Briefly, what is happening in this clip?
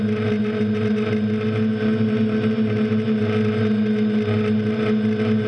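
Quadcopter's electric motors and propellers whirring steadily at an even pitch, heard close from a camera mounted on the aircraft.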